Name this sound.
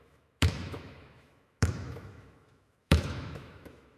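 basketball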